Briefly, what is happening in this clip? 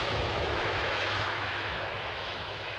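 Pilatus PC-12's single PT6A turboprop engine at take-off power.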